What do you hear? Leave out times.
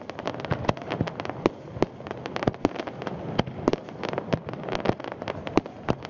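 Fireworks display.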